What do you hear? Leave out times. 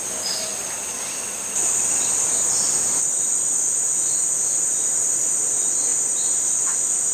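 A steady, high-pitched drone from a chorus of rainforest insects, unbroken throughout.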